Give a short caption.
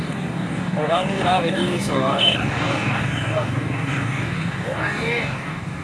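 Street traffic noise: a steady low engine hum from passing motor vehicles.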